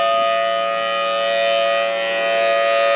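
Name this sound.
tornado siren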